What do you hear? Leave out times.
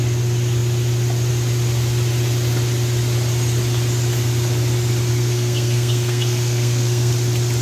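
Steady low machine hum with a fainter constant higher tone over a soft even hiss, unchanging throughout.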